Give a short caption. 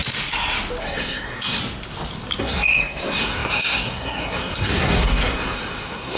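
A person slurping noodles and spicy broth from a bowl, with wet chewing sounds between slurps.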